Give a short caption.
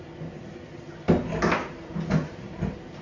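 Pots, dishes and utensils clattering in a stainless-steel kitchen sink while the tap runs.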